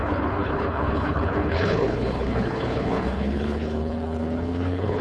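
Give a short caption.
Leopard 1 main battle tank driving past, its MTU V10 multi-fuel diesel running steadily.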